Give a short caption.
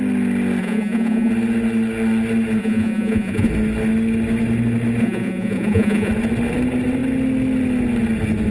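Model aircraft's engine and propeller running with a strong steady pitch, dipping and recovering several times with the throttle as it comes down from altitude to land.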